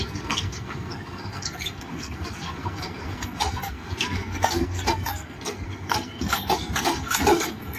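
Road traffic crossing a railway level crossing: a van and a lorry driving over the tracks with engine rumble and irregular knocks and clatters, busier in the second half and loudest near the end as the lorry crosses.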